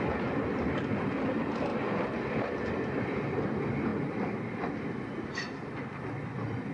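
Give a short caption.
Steam-hauled passenger train behind LNER K4 2-6-0 No. 3442 The Great Marquess rolling past, its coach wheels clattering over the rails.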